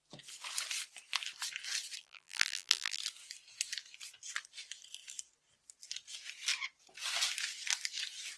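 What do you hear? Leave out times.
Masking paper and masking tape being peeled off a freshly painted car door's window frame: faint, irregular bursts of tearing and crinkling with short pauses between pulls.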